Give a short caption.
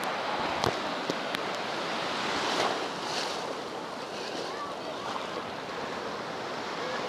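Ocean surf.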